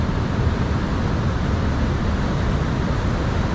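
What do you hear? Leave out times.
Fast, turbulent river rapids rushing in a steady, loud roar of white water.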